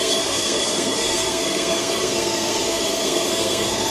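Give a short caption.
Podiatry rotary nail drill running with a steady high whine, its burr grinding down thickened toenails with a rough hiss.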